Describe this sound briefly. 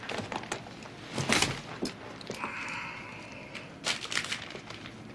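Paper envelopes and letters being handled.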